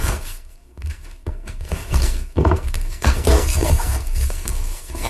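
A cardboard shipping case of trading cards being handled and opened: scraping and tearing of cardboard and packing tape, with a sharper knock about three and a half seconds in.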